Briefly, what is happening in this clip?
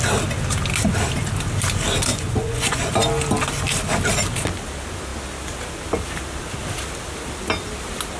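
Knife cutting raw beef on a wooden chopping block, with irregular knocks and taps of the blade against the board.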